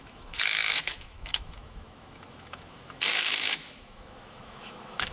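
Hand-held power tool running in two short bursts of about half a second each, driving bolts tight on a tractor's front axle, with a few small clicks between.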